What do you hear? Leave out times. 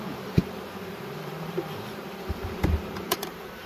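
Honey bees buzzing steadily around an open hive, with a few sharp knocks from wooden hive frames and parts being handled.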